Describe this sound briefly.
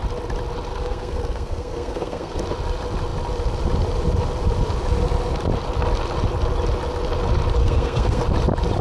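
Bicycle rolling over a gravel mountain track, its tyres crunching and rattling over loose stones in many small clicks. A steady hum runs underneath.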